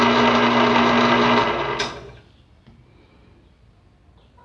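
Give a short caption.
BV20L mini bench lathe running under power, its motor and spindle giving a steady hum.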